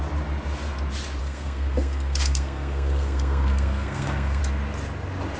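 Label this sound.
screwdriver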